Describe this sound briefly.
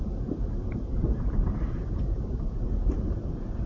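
Road and tyre rumble inside the cabin of a Toyota Landcruiser 200 series being towed in neutral, growing louder as it gathers speed.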